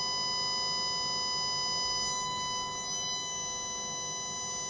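A steady 1 kHz sine-wave test tone with a ladder of overtones, heard faintly from a Roberts RM40 transistor radio's loudspeaker. The radio is at full volume, fed from a signal generator and driven to clipping for the output stage's dynamic balance adjustment.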